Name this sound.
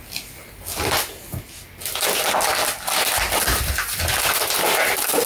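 wrapping paper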